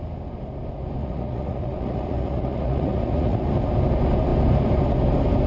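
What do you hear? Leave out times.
Cessna 172's engine and propeller drone, heard from inside the cockpit on approach and landing, with wind noise.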